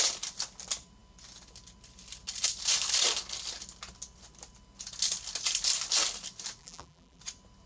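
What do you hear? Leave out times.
Plastic-foil trading-card pack wrappers crinkling and tearing, with card stacks rustling, as Topps Chrome packs are opened by hand.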